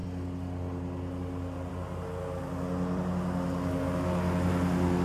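A motor engine running steadily with an even hum, growing louder over the few seconds and shifting pitch slightly a couple of times.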